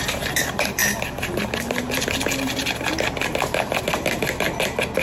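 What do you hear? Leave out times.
A utensil stirring pancake batter in a ceramic bowl, clicking and scraping against the bowl.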